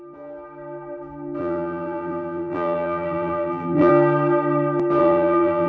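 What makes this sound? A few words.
church bell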